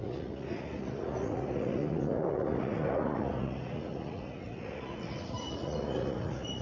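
Steady outdoor background noise of distant traffic, swelling and fading about halfway through, as a vehicle or aircraft passes.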